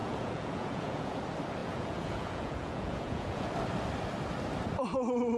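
Big ocean surf breaking and washing in as a steady, even rush. A short voiced exclamation comes near the end.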